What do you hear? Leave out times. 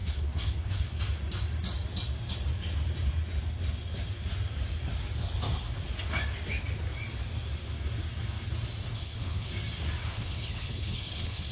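Hopper cars of a long CSX freight train rolling past close by.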